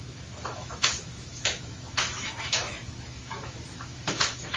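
Pencil lead scratching on paper in short, irregular strokes while drawing block letters, about eight quick scratches over a low steady hum.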